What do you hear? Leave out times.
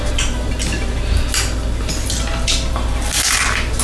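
Hard-shell taco being bitten and chewed close to the microphone: irregular crunches of the crisp corn shell with wet mouth sounds.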